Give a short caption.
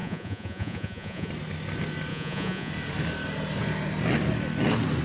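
Race car engine running at a steady low pitch.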